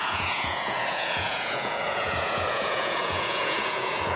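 Model turbine jet engine of a large radio-controlled Chengdu J-10 scale jet in flight: a loud, steady rushing roar with a whine that glides steadily down in pitch as it climbs away.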